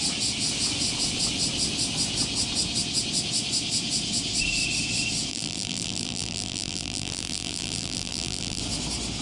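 A chorus of cicadas shrilling in a rapid, even pulse, about five beats a second, over the low steady hum of a Kotoden electric train standing at the platform. A brief high beep sounds about four seconds in.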